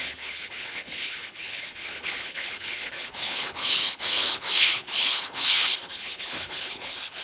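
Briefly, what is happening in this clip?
Wooden board being hand-sanded with sandpaper on a sanding block.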